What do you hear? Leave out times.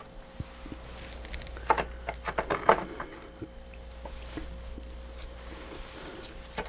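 Metal spoon scraping and digging into thick freezer frost.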